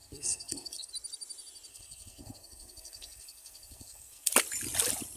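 A short splash in shallow ditch water about four seconds in, from a small traíra being let go back into the water. Before it, only soft handling noises.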